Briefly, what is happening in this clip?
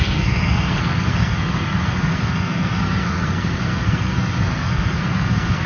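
Steady low rumble of vehicle engines running, with a faint even hiss above it.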